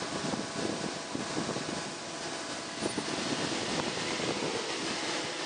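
Plastic injection moulding machine running: a steady, loud mechanical noise with a faint hum, typical of the machine's hydraulic system.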